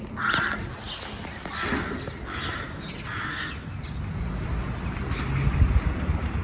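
Crows cawing outdoors, four calls less than a second apart in the first half, over a steady outdoor background with a low rumble that grows louder in the second half.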